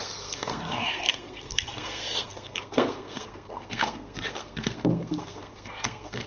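Close-miked eating sounds: chewing and lip smacking of food eaten by hand, with many small scattered clicks.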